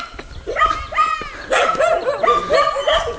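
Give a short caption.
Dogs barking and yelping in a string of short calls, some with a high, falling yelp.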